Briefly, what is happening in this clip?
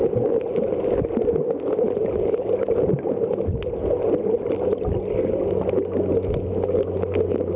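Muffled underwater noise picked up by a submerged camera, a steady rushing sound with irregular low knocks and bumps.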